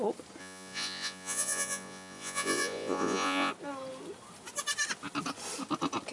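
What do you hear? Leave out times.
Newborn goat kids bleating: about four short, high-pitched calls, with softer, lower wavering goat calls in between.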